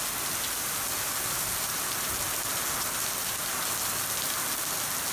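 Heavy rain pouring down on wet pavement and road: a steady, even hiss with no thunder.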